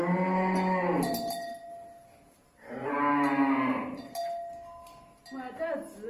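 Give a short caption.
Hungry cattle mooing.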